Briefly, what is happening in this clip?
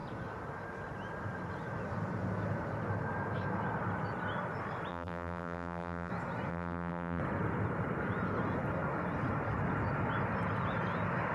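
Qantas Airbus A330 on final approach.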